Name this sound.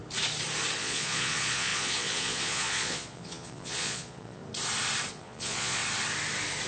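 aerosol spray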